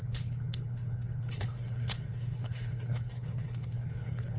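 Small clear plastic sticker being peeled from its backing and pressed onto a paper journal page: scattered small clicks and crinkles of the film, over a steady low hum.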